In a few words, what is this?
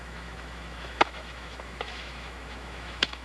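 softball glove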